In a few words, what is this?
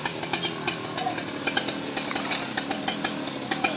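chainsaw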